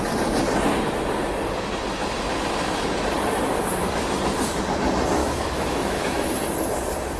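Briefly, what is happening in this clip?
Cars of a long Union Pacific freight train, largely autoracks, rolling steadily past with wheels clacking over the rail joints.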